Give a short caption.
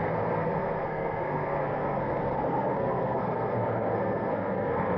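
An emergency vehicle siren winding down.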